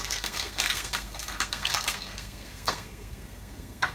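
Small clear plastic bag crinkling faintly as tiny plastic toy missiles are handled, then two light plastic clicks near the end as the missiles are fitted onto the front of a 1980s G.I. Joe Devilfish toy boat.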